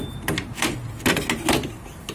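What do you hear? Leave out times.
Irregular clicks and knocks of plastic parts being handled on an opened Epson LQ-2190 dot matrix printer, with a low hum that comes and goes underneath.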